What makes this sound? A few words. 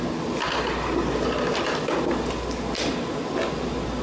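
tool taps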